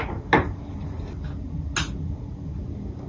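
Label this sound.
fan motor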